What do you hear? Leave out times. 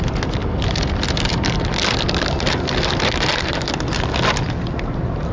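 Thin polythene sheet crinkling and rustling as it is handled and peeled back by hand.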